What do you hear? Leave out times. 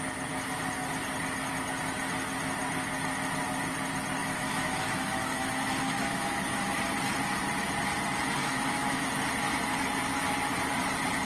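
Diesel-electric locomotive of a passenger train drawing slowly closer, its engine running with a steady hum and whine that grows gradually louder as it nears.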